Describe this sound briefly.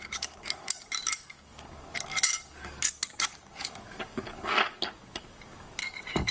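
Clicks and knocks of small metal parts and cap screws being fitted onto an engine.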